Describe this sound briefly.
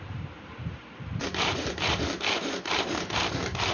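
Manual pull-cord vegetable chopper being worked in quick repeated strokes, its blades chopping onion.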